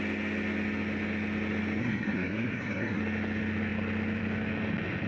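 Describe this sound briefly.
Engine of a weight-shift microlight trike being throttled up.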